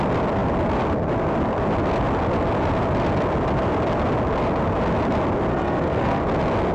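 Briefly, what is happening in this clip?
Car driving along an unpaved dirt road: a loud, steady rumble of tyres and engine, mixed with wind noise on the microphone.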